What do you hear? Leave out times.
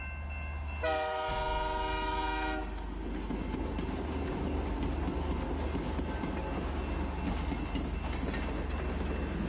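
Freight train horn sounding repeated blasts for a level crossing.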